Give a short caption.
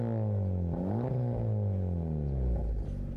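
Honda FL5 Civic Type R's turbocharged 2.0-litre four-cylinder through a catless downpipe and valved cat-back exhaust with the valves open. It is blipped from idle several times.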